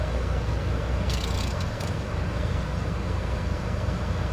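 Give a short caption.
Heavy truck's diesel engine idling.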